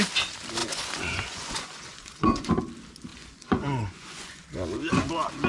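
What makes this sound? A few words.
trailer wheel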